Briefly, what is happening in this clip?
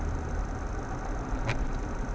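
Car engine and road noise inside a moving car's cabin, steady throughout.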